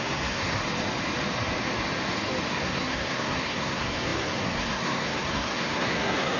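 CNC router spindle running a 1/4-inch compression bit through half-inch PVC sheet on a clearance pass: a steady, loud machining whir. It grows louder and higher about five and a half seconds in.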